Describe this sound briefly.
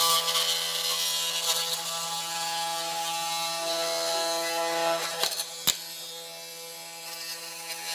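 Cordless oscillating multi-tool running steadily with a constant buzzing hum while its blade cuts down PVC pipes. A rasping cutting noise swells and fades as the blade bites.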